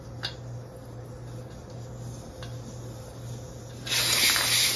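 Fat e-bike tyre letting its air out through the valve stem while the valve core is unscrewed: a few small clicks of the tool at first, then about four seconds in a sudden loud hiss as the valve core comes out and air rushes from the tyre.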